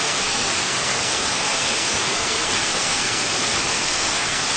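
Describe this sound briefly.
Waterfall running, a steady even rush of water with no changes.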